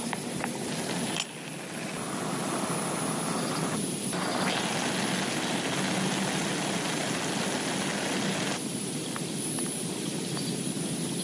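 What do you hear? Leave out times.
Heavy rain falling on a tent: a steady hiss of rain with sharp ticks of single drops striking the fabric in places. The texture and loudness change abruptly several times.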